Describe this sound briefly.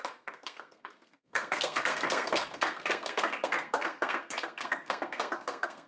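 A small audience clapping.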